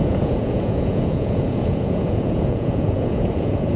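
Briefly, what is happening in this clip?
Steady low rumble of wind buffeting the microphone and bicycle tyres rolling over a packed dirt trail, from a camera mounted on a bike riding at speed.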